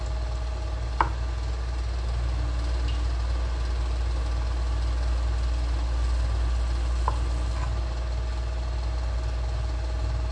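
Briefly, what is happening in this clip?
Kitchen knife slicing through a block of tempeh on a plastic cutting board, with a few sharp taps of the blade on the board, over a steady low background hum.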